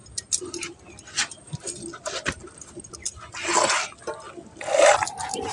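Milk squirting by hand from a cow's teats into a plastic bucket in quick irregular jets. Two louder noisy bursts come about three and a half and five seconds in, the second followed by a brief held tone.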